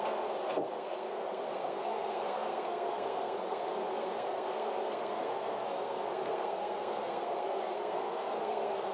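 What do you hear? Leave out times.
Steady whooshing air noise of a large drum fan running, even in level throughout, with a couple of faint clicks.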